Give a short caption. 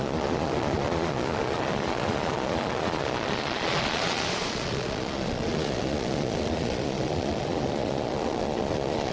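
Ocean surf breaking and washing up a sandy beach: a steady roar of waves.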